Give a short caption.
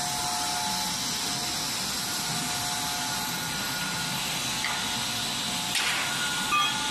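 Plastic extrusion line running: a steady machine hiss with faint steady motor tones.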